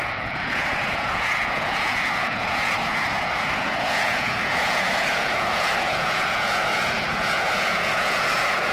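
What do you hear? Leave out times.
BAe Harrier T12 jump jet on its landing approach, its Rolls-Royce Pegasus turbofan giving a steady high whine over jet noise that grows gradually louder as the aircraft closes in.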